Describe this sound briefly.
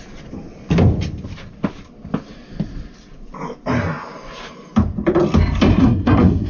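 Irregular knocks, clicks and clatter of PVC pipe, fittings and a can of PVC cement being handled.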